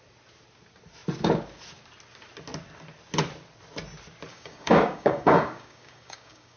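Diagonal cutters snipping and snapping at a hard plastic part, with knocks of the part and the cutters against a wooden workbench. The sounds come as a handful of irregular sharp clicks and knocks, the loudest a little past the middle.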